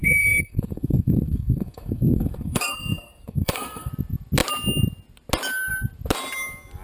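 Shot timer beeps once, then a pistol fires five shots about a second apart, each followed by the ring of a struck steel plate target.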